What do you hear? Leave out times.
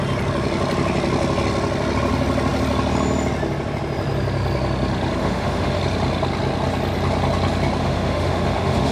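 Cummins ISX inline-six diesel of an International ProStar truck running under way. Its note drops and climbs again several times as the revs change.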